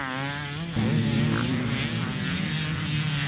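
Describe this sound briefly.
Husqvarna TC300 300cc two-stroke motocross bike ridden hard, its engine revving up and falling back again and again as the throttle opens and closes.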